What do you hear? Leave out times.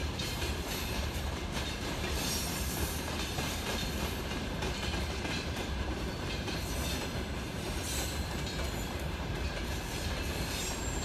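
Freight train cars rolling past: a steady rumble of wheels on rail with clickety-clack over the rail joints.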